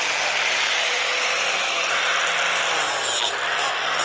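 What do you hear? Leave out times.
Electric angle grinder with a waxed flap disc switching on and running.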